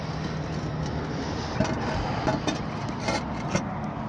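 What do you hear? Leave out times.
Concrete roof tiles knocking and scraping against each other as they are lifted and slid into place.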